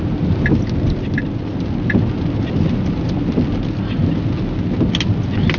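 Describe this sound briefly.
Heavy rain drumming on a moving Tesla Model X's roof and windshield, heard from inside the cabin with a low wet-road rumble.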